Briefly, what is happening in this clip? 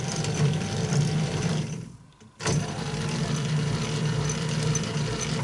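Old car windscreen-wiper DC motor driving a lathe's lead screw through a train of spur gears, with a steady mechanical hum and a whine that rises as it starts.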